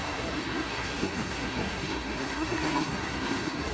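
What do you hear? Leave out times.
Freight train of tank cars rolling past.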